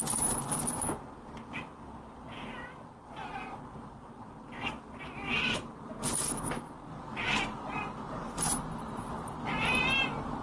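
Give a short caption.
British Shorthair cats meowing now and then in short calls, some of them wavering in pitch. Between the calls come repeated brief bursts of high, bright jingling.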